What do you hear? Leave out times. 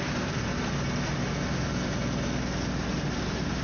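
A truck's engine running steadily at cruising speed, with tyre and road noise, heard from the moving truck.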